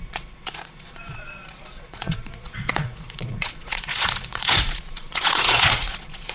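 Foil trading-card pack crinkling and tearing as it is ripped open, in two loud crackling spells a little past halfway, after a few light clicks of cards being handled.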